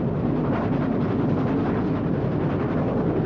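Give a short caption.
LNER A3 Pacific steam locomotive 4472 Flying Scotsman running at speed with its train, a steady rumble.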